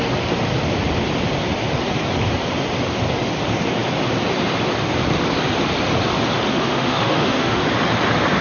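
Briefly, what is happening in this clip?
Steady rushing of a small stream spilling over a low step and running through a metal-grated channel.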